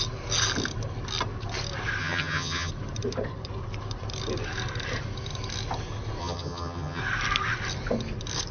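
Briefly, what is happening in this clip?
A boat's engine running steadily, with the scraping and clicking of a fishing reel being wound in as a hooked fish is brought up from deep water.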